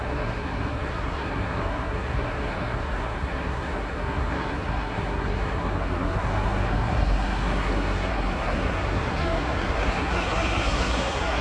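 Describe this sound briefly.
Hamburg Hochbahn DT 2 U-Bahn train pulling away and running over curved track.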